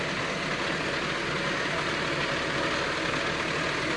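GAZ-3308 truck's diesel engine idling steadily while it supplies air to pump up the tyres.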